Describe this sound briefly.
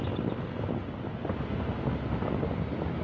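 Wind rushing over the microphone of a moving motorcycle, with engine and road noise underneath.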